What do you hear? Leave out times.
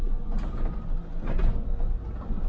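MAN Lion's City hybrid city bus running, heard from the driver's cab.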